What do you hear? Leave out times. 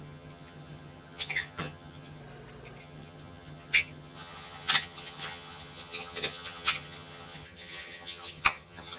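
A spoon clinking and scraping against a ceramic bowl and plate as fried rice is served, with scattered sharp clinks throughout.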